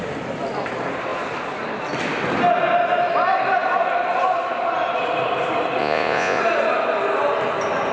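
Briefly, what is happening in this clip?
Basketball game in an echoing sports hall: a basketball bouncing on the court floor amid voices and shouts from players and spectators, with short high squeaks.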